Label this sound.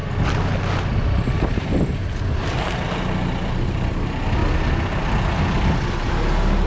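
loader engine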